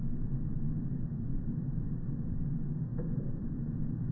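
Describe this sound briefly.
Peacock shaking its fanned tail feathers.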